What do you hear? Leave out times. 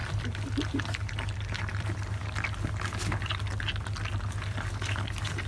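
A litter of 25-day-old Labrador Retriever puppies lapping and smacking at their first wet weaning food: many small, wet clicks and licks.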